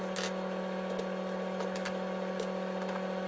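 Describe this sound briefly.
Scattered light clicks and taps from craft items being handled on a tabletop.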